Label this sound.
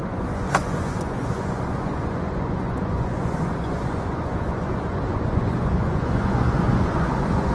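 wind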